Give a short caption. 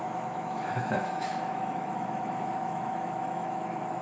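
Steady machine hum with a high whine inside a closed passenger lift car.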